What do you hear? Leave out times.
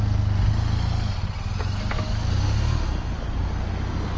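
BMW R1200 GS flat-twin (boxer) motorcycle engine running on the road, with a heavy low rumble.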